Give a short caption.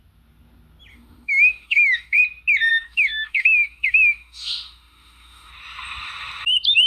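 Songbirds singing in separate phrases of sharp down-slurred whistles and chirps, including a fast run of repeated notes and later a series of repeated chirps.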